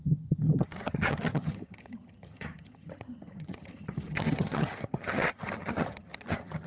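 A ferret working at a chicken neck: a dense run of crackling, crunching and scraping noises that starts about half a second in.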